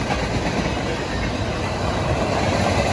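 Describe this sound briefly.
Freight train of mixed cars rolling past: steady wheel-on-rail rumble and clatter with clickety-clack over the rail joints.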